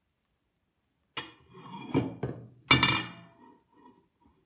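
Cookware clinking and knocking on a kitchen counter as a saucepan of milk and a glass pot lid are moved and set down: a handful of sharp clinks and knocks, starting a little over a second in, the loudest near the three-second mark with a brief ring after it.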